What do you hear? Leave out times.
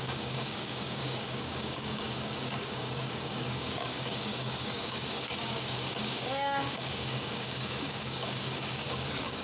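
Marinated duck meat sizzling on a tabletop Korean barbecue grill plate, a steady frying hiss, while metal tongs turn it with occasional sharp clicks against the grill.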